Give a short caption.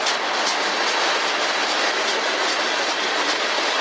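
Loaded coal gondola cars rolling past on steel wheels, a steady rumble with occasional clacks from the rail joints.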